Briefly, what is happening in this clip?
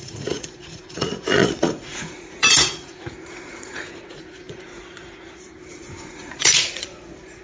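Knives and a glass butter dish being handled on a kitchen counter: a handful of separate sharp clacks and clinks with quiet gaps between them, over a faint steady hum.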